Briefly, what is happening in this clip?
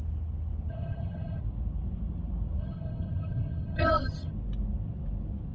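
Steady low vehicle rumble, as heard inside a car.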